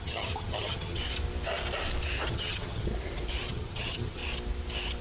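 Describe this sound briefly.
Preval sprayer spraying silver wheel paint in many short hissing bursts, one quick pass after another, a few a little louder than the rest.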